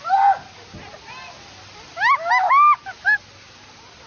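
High-pitched yelps and squeals from someone under a curtain of falling water: a short cry about half a second in, then a longer run of rising-and-falling squeals in the second half. A faint steady hiss of water runs beneath.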